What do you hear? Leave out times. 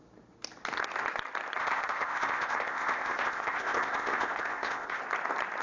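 The last chord of a grand piano dies away into near quiet.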